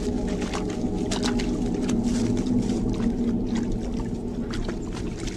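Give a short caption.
Wet mud and stream water being scooped and scraped by hand, with frequent small splashes and sloshes, over a steady low hum.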